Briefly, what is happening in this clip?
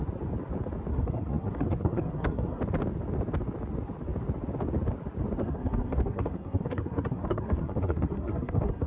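A 52-inch Casablanca California Zephyr ceiling fan running with four blades, its moving air blowing across the microphone as a loud, steady wind noise.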